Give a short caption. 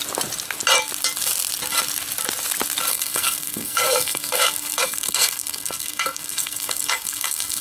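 Steak searing in a hot cast iron pan, a loud steady sizzle full of sharp pops and spits.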